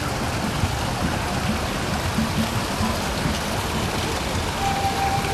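Steady rush of running water from a small landscaped stream or waterfall among rocks. A single steady held tone comes in near the end.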